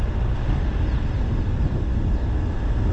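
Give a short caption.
Car being driven along a road: a steady low rumble of road and wind noise.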